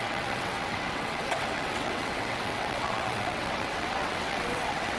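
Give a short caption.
San Francisco cable car rolling along its street track toward and past, amid steady city traffic noise. Faint voices mix in.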